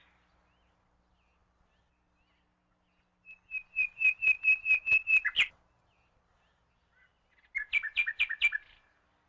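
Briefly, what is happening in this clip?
A songbird singing three short phrases of quick repeated high chirps.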